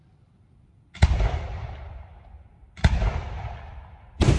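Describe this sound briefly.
Aerial firework shells bursting overhead.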